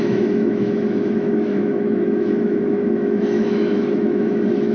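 Steady low droning noise at an even level throughout, with no distinct events.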